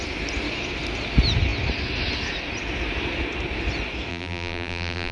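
Twin WAP-7 electric locomotives approaching: a steady low rumble and hiss, with one low thump about a second in.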